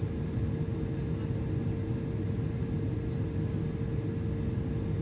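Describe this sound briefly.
Cabin noise of a Boeing 777-200ER in flight, heard from a window seat beside the engine: the steady rumble of the GE90 turbofans and airflow, with a constant hum running through it.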